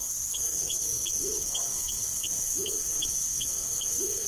Trabalho realizado para a disciplina de Sonorização I - Marina Mapurunga - UFRB.
Flora Braga